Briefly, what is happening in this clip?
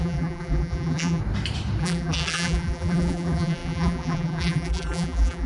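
Eating sounds: chewing and mouth clicks, with scattered sharp taps against a plate as food is picked up by hand, over a low steady hum.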